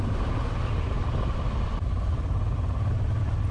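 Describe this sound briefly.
Honda Transalp 700's V-twin engine running steadily under way, with wind and road noise.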